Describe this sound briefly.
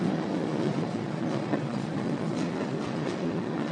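Freight cars of a train backing through a wye rolling slowly past, their wheels clacking over rail joints with a steady rumble.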